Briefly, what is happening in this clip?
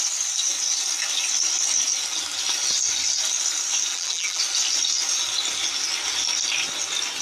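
Marinated boneless chicken pieces deep-frying in a pan of hot oil: a steady sizzle with many small crackles and pops.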